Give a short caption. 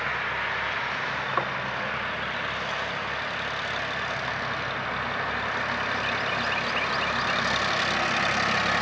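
Road traffic on a two-lane road: a tractor backhoe and cars driving off, with steady tyre and engine noise.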